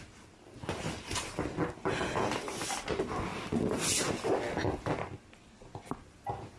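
Irregular rustling, shuffling and bumping of a person moving about and sitting down at a table, with one sharp tap about six seconds in.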